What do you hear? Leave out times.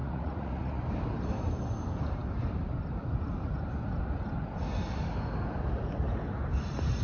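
Diesel-hauled passenger train of the Hobo Railroad, led by locomotive 958, approaching: a steady rumble that slowly grows louder.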